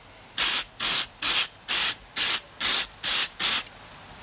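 Aerosol can of CRC mass airflow sensor cleaner sprayed in about eight short squirts, roughly two a second, cleaning a mass airflow sensor.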